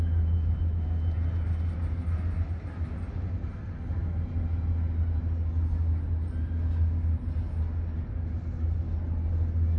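Steady low rumble of a Disney Skyliner gondola cabin travelling along its cable.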